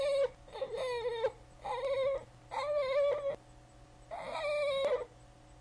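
Boston terrier vocalizing in five drawn-out, whine-like calls in a row. Each call is under a second long, with a wavering pitch and short pauses between them.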